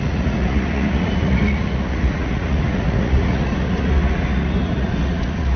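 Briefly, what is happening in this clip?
An engine running steadily, with a few faint light metallic clicks from a spanner turning an adjusting nut on a diesel fuel-injection pump.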